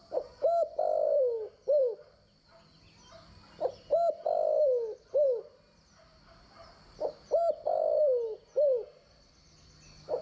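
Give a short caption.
Spotted dove cooing.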